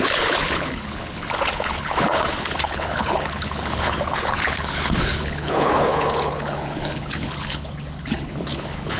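Sounds of handling on a fishing kayak on the water: irregular knocks and clicks against the hull and gear, short splashy bursts of water, and a steady low hum underneath.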